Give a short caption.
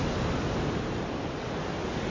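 Ocean surf.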